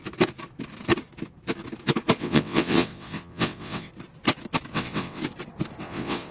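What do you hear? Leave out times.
Snow shovel scraping and knocking across snow on a wooden deck, in many short, irregular strokes and clicks.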